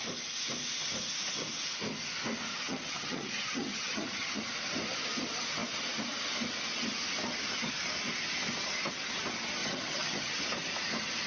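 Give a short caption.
Austerity 0-6-0 saddle-tank steam locomotive Cumbria working past with loud, steady steam hissing over a faint rhythmic chuff.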